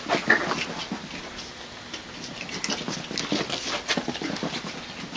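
Chihuahua puppy running on carpet: a quick, irregular patter of paw steps and scuffs.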